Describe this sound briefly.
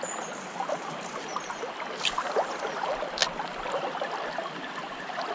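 Shallow river flowing over a stony bed, a steady babble of running water.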